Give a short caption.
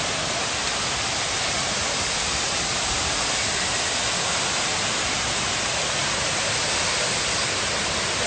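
Steady rush of water from a waterfall and a shallow rocky stream.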